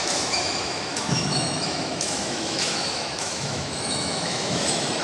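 Badminton rally in a large indoor hall: sharp racket hits on the shuttlecock at irregular intervals and short high squeaks of shoes on the court floor, over a steady hubbub of the hall.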